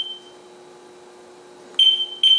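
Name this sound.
CNC control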